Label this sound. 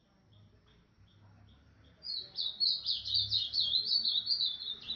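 ultramarine grosbeak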